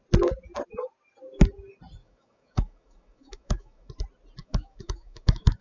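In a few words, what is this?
stylus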